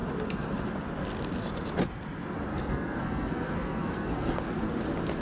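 Steady city street noise with traffic, and one sharp knock about one and a half seconds in.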